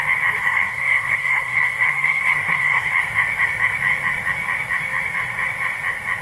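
Corncrake calling its rasping, evenly repeated crex-crex call in a steady rhythm.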